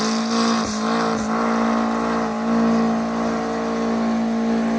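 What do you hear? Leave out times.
Turbocharged 2004 Mazdaspeed MX-5 Miata four-cylinder, straight-piped through a side exit, held at high revs while its rear tyres spin and smoke in donuts.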